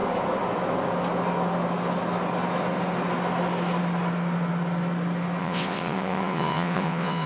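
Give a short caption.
Škoda 15TrM trolleybus heard from the cab: a steady electric hum over running noise as it drives and slows to a stop at the kerb.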